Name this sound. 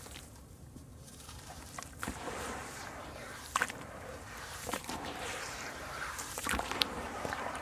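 sand cement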